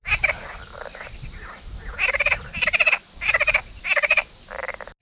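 Frog croaking: short rattling calls, a first group in the opening second, then five in a row about half a second apart.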